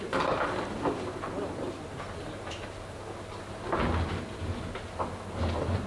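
A boat trailer carrying a Volzhanka 510 boat being pushed by hand across a concrete floor, giving a run of irregular clunks and rattles, loudest a little past three and a half seconds in. A low steady hum runs underneath.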